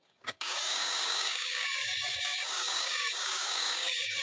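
Angle grinder with a thin cutoff wheel cutting into a steel railroad spike, starting abruptly about half a second in and running steadily at full speed with small changes in tone as the wheel bites.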